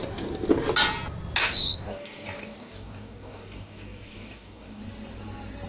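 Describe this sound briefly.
Clicks and knocks of switches and kitchenware being handled.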